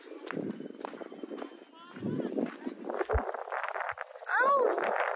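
People's voices talking in the background, quiet at first. A louder, high-pitched exclaiming voice comes in near the end.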